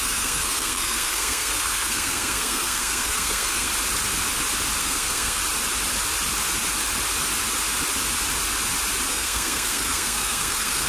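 Small rock waterfall cascading into a pond: a steady rushing of water that cuts off abruptly at the very end.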